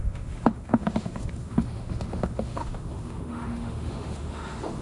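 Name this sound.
vehicle engine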